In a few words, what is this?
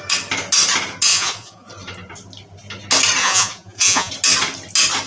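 ladle in pan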